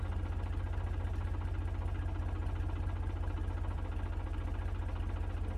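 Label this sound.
tractor engine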